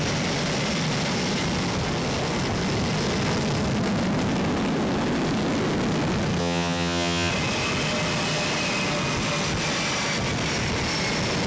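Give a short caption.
F/A-18 jet engines running loud on a carrier flight deck.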